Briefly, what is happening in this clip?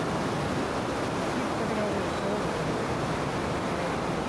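Steady rush of the fast-flowing Niagara River below the power plant, an even, unbroken roar of water, with a few faint high gull calls over it.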